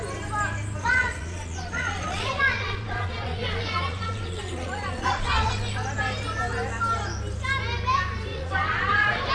Piazza IV Novembre, Serra De Conti AN, Italia - Kids playing in the garden
You can hear some kids playing in the garden and their mothers talking aswell.
(binaural: DPA into ZOOM H6)